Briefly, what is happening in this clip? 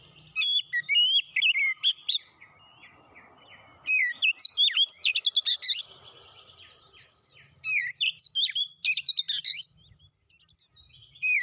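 Oriental magpie-robin singing.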